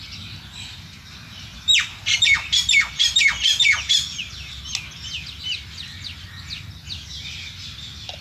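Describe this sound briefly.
A bird calling.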